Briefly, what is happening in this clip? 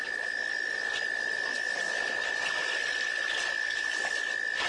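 Elephants drinking at a waterhole: water sloshing and splashing under a steady hiss.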